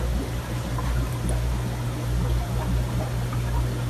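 Steady low hum of aquarium equipment, with faint water noise from the tanks' filtration.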